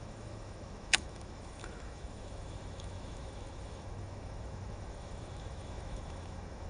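A baitcasting reel gives one sharp click about a second in, over a steady low rumble.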